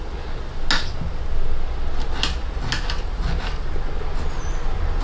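Kitchen knife chopping a tomato on a granite cutting board: a few sharp, irregular clicks as the blade strikes the stone, over a steady low hum.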